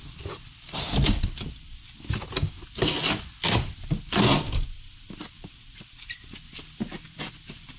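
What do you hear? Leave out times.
A large cardboard shipping box being handled and opened, with cardboard scraping and rustling, a few knocks, and foam packing inserts rubbing.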